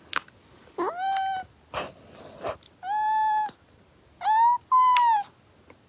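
A colorpoint cat giving four short, quiet, high meows, each sliding up and then holding its pitch, the last two close together.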